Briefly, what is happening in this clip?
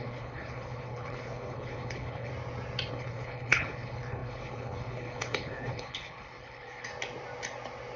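Scattered sharp mouth clicks and lip smacks of eating with the fingers, over a steady low electrical hum.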